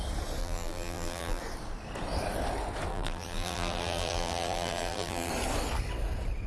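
VKAR SCTX10 V2 1/10 RC short course truck's 3300 kV brushless motor whining, rising and falling with the throttle. In the middle stretch its tyres hiss and spray over loose infield dirt as it slides.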